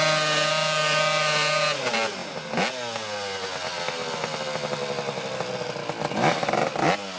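Dirt bike engine held at high revs during a burnout, then the revs drop about one and a half seconds in and it is blipped up and down a few times, the last two rev-ups close together near the end.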